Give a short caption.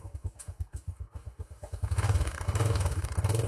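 Yamaha Crypton Z motorcycle's single-cylinder four-stroke engine running.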